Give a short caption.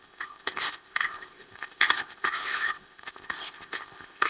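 A spoon stirring dry fruits as they roast in a pan: a quick, irregular run of scrapes and clinks on the pan.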